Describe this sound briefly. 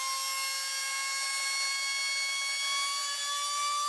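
Small vacuum cleaner motor whining as it is run up on rising voltage.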